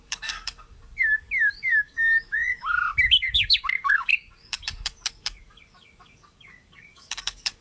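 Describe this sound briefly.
White-rumped shama singing in loud bursts of varied, quickly rising and falling whistled phrases, mixed with sharp rapid clicking notes, with short pauses between the bursts.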